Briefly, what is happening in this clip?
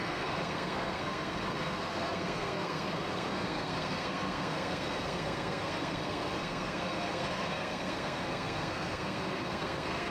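Boeing 767 jet engines running at steady power, a continuous loud rush of noise with a steady high-pitched whine over it.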